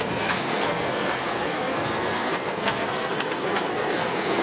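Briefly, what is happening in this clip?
Long freight train of boxcars rolling past, steel wheels clattering over the rail joints in a steady, continuous run of clicks.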